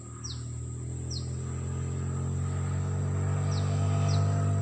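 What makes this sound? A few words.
bird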